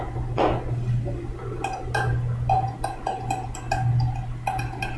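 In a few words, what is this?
keyboard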